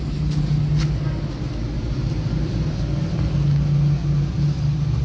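A low, steady rumble, with a single sharp click about a second in.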